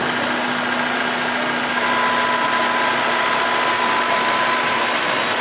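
Metal World combine harvester running steadily and loud at close range, its engine and threshing machinery humming as grain is unloaded, with a steady higher whine joining about one and a half seconds in.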